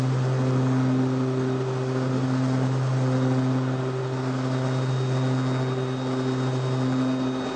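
Twin Garrett TPE331 turboprop engines of a Grumman S-2T air tanker at high power during the takeoff roll, heard inside the cockpit: a steady propeller drone with a deep hum. A thin high whine joins about halfway through.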